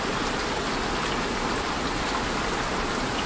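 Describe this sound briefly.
Steady rain falling, an even hiss of many drops that holds unchanged throughout.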